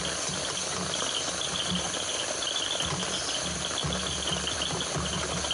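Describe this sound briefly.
Insects chirping in a fast pulsing trill over a steady hiss.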